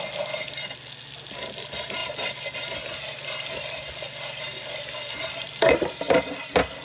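Tap water running steadily from a kitchen faucet with a faucet-mounted filter, splashing into a stainless steel sink. A few sharp knocks near the end, the loudest sounds.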